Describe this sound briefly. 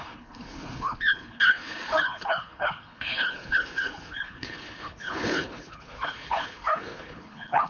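A pack of hunting hounds yelping and baying while running a rabbit.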